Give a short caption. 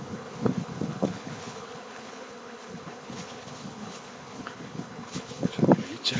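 Honeybees buzzing steadily around their hive entrances as the colonies make their spring cleansing flight after wintering.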